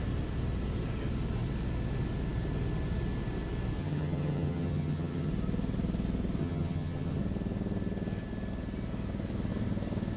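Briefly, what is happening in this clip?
Helicopter in flight, heard inside the cabin: a loud, steady drone of rotor and engine, with a thin steady whine high above it.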